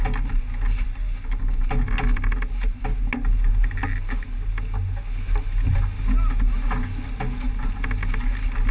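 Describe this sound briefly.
Water rushing and splashing along the hull of a racing sailboat running fast downwind in strong wind, with wind rumbling on the microphone throughout.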